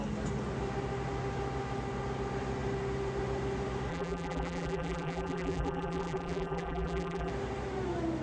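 Junkar vehicle ferry's engine running with a steady hum and an even low pulse; near the end its pitch falls as the engine is throttled back.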